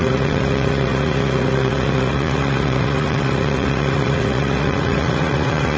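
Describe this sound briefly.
2021 Polaris Assault 850's Patriot 850 two-stroke twin engine running steadily on only one cylinder: the PTO-side cylinder has no compression and the engine is blown.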